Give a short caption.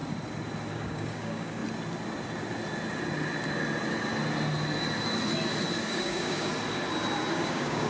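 Electric trolleybus drive whining as buses pull past, with steady high tones that drift slightly in pitch.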